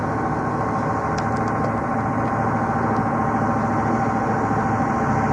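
Lorry engine running steadily as the lorry approaches slowly, growing a little louder near the end.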